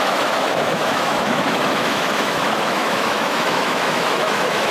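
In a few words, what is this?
rockfall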